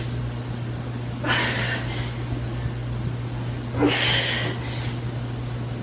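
A woman's hard exertion breaths: two forceful breaths through the mouth about two and a half seconds apart, over a faint steady low hum.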